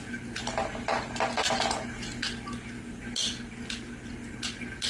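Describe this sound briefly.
Scattered light plastic clicks and clatter from a Beyblade spinning top and its string launcher being handled and fitted together.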